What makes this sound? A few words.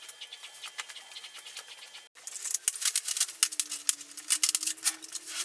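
metal parts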